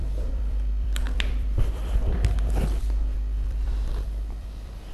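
A few faint clicks and rustles of movement over a steady low hum.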